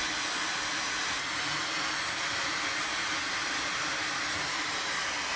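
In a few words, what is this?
appliance motor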